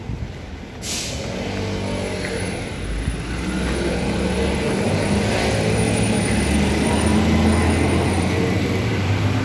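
A large truck's engine running close by, growing louder through the middle and easing off near the end, with a short hiss about a second in.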